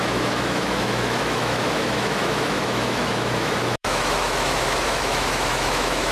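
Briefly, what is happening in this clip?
Steady, loud noise of high-pressure water spray over a running engine from tunnel-washing equipment.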